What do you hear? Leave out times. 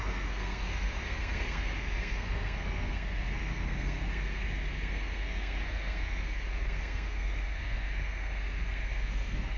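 Steady low rumble and hiss of vehicle noise.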